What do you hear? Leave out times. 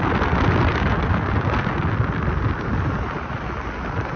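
A car driving.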